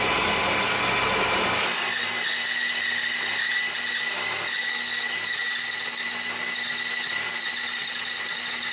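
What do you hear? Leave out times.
Craftsman benchtop bandsaw running steadily with an even whine while a small round disc of 2x4 wood is fed through it against a fence, cutting it to half its thickness.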